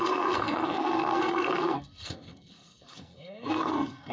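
Female camel roaring in protest while being loaded: one long rough call that breaks off about two seconds in, a short call near four seconds, then another long call starting near the end.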